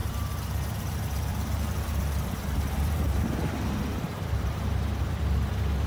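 GMC pickup truck's engine idling: a steady low rumble that swells slightly around the middle and again near the end.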